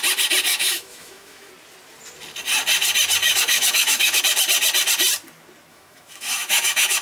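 Japanese back saw (dozuki) cutting a dovetail into the end grain of a wooden board with quick, even strokes, a dry rasping of teeth through wood. The sawing comes in three runs with two short pauses between them.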